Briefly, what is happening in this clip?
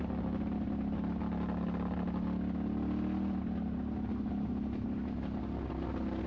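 Polaris Sportsman HighLifter ATV's twin-cylinder engine running at a steady cruising pitch while riding a dirt trail, heard from the rider's seat.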